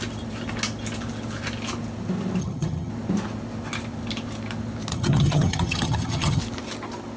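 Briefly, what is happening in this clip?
Kitchen handling sounds of a plastic tofu tray being opened and drained.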